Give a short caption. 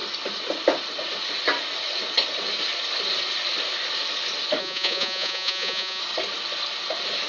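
Chopped onion sizzling in hot oil in a nonstick pot while a wooden spoon stirs it, knocking now and then against the pot.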